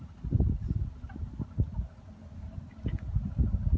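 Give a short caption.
Wind buffeting the microphone: an uneven low rumble that swells and falls.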